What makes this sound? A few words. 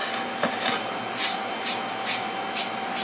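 rubbing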